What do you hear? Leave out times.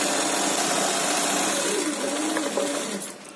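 Sewing machine running as it stitches fabric.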